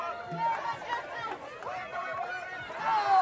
Boulevard Roi Albert II, Bruxelles, Belgique - Demonstration of young people for climate justice
Tech Note : Olympus LS5 internal microphones.
28 February 2019, 11:00